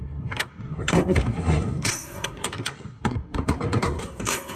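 Rear swing doors of a CIMC semi-trailer being unlatched and opened: a run of metal clanks and clicks from the latch handles and lock rods. A steady low engine hum runs underneath.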